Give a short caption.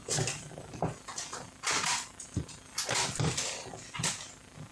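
Metal and plastic parts of a copier's fuser unit handled and fitted together during reassembly: a dozen or so irregular sharp clicks and clacks.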